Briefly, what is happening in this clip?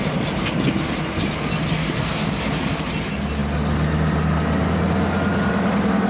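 Cabin sound of a de Havilland Canada DHC-2 Beaver seaplane's Pratt & Whitney R-985 radial engine running on the water.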